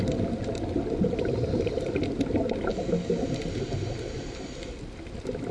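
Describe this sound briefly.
Underwater water noise picked up through an underwater camera.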